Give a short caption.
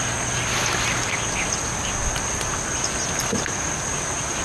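A steady, high-pitched insect trill, faint throughout.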